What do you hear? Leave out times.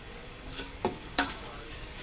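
Plastic packaging and bubble wrap rustling as they are handled, with a few light clicks and knocks.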